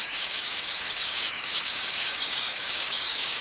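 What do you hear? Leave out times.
Steady, loud sizzling hiss of marinated fish pieces frying in hot oil on a grill pan.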